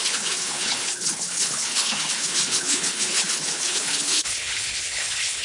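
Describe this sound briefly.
Steel mason's trowel scraping and spreading wet cement mortar along the top of a concrete hollow-block wall, in repeated short gritty strokes.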